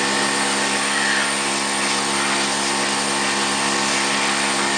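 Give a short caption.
A CNC router's spindle and its dust-extraction vacuum running steadily: a constant drone of several held tones under a hiss.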